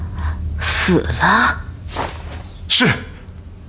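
A person's voice making short sounds without words: a breathy burst about a second in, brief falling voiced sounds, and a sharp exclamation that falls steeply in pitch about three seconds in.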